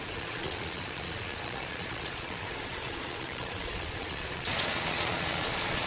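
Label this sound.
rain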